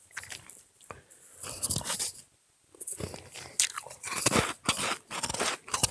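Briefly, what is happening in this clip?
Soft crunching and chewing of shaved ice from a snowball, close to a wired earphone microphone held at the mouth: repeated crunches in short runs with brief pauses between bites.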